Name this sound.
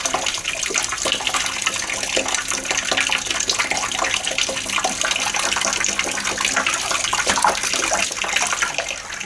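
mandoline slicer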